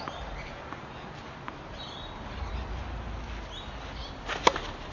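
Tennis racket striking the ball on a serve: one sharp pop with a brief ring about four and a half seconds in, over a low background rumble.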